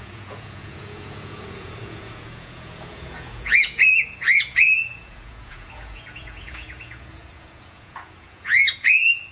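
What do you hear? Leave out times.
Piping crow (Sulawesi crow) calling in three bursts of short, sharp notes that flick upward in pitch.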